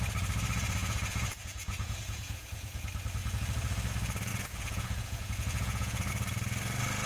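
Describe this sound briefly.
A Motorstar X110's 110cc single-cylinder four-stroke engine runs just after starting, freshly tuned up with its valve clearances reset.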